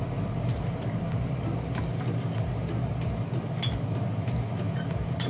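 Screwdriver tip clicking and scraping against the plastic housing and circuit board of a skillet heat controller, with a sharp click about three and a half seconds in and another about a second and a half later, over a steady low hum.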